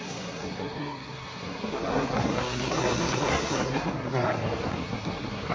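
Wind buffeting the microphone of a camera on a moving motorbike, loud and rough, over the bike's engine. The engine pitch rises in the first second as the bike picks up speed.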